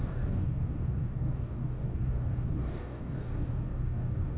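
Steady low drone of a distant engine running, even in pitch and level throughout.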